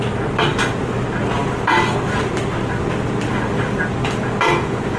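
Utensil knocking and scraping against a stainless steel stockpot while tossing drained spaghetti with oil and pasta water. A few sharp clanks with a short metallic ring, the loudest about two seconds in and near the end, with lighter taps between.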